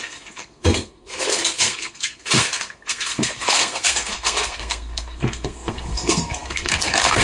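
Rummaging through parts and packaging: scattered clicks, knocks and rustling, with a louder burst of handling near the end.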